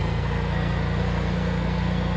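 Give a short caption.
Generac 22 kW air-cooled standby generator's twin-cylinder engine auto-starting after a utility power loss.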